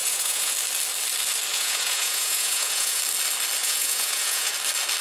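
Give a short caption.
Stick (MMA) arc welding with a thin coated electrode at about 71 amps.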